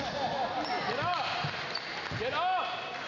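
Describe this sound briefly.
A basketball bouncing on a hardwood gym floor during play, under a steady mix of players' and spectators' voices calling out, echoing in a large hall.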